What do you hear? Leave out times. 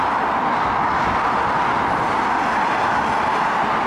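Steady, even mechanical noise of distant traffic and an NIR 111 Class diesel locomotive hauling ballast hopper wagons at low speed, holding level with no distinct events.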